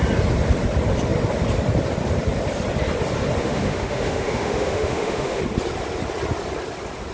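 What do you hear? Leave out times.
Ocean surf breaking and washing over rocks, with wind buffeting the microphone in a low rumble.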